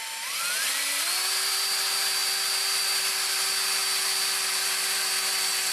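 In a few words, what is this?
power drill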